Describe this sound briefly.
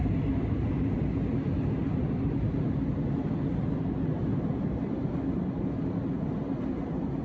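Metro train at a station, pulling away: its traction motors whine, rising in pitch as it picks up speed.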